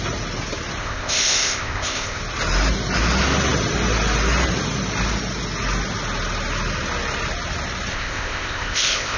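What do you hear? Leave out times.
Diesel engine of heavy earthmoving machinery running.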